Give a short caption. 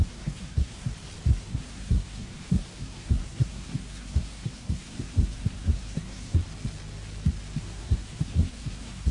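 Heart sounds of atrial fibrillation, bradysystolic form, recorded from a patient with cardiosclerosis and played from a 78 rpm shellac record. Dull low beats come at uneven intervals and with changing strength, over a steady hum and surface hiss.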